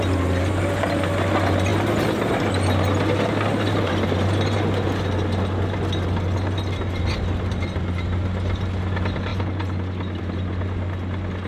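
Komatsu D51EX-22 crawler dozer at work: its diesel engine drones steadily under the crunch and clatter of its steel tracks and blade on crushed limestone, growing slowly fainter as the machine moves away.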